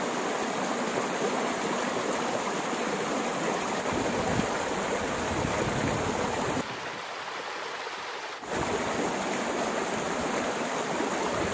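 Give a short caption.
Steady rush of a flowing stream.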